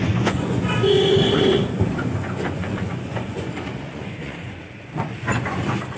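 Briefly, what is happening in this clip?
Steady engine and road noise heard from inside a moving vehicle's cabin on a winding mountain road.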